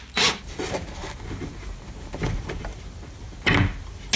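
A cordless drill-driver driving screws into a plywood pegboard panel: two short sounds at the start, a long near-quiet stretch, then short bursts of the drill starting again near the end.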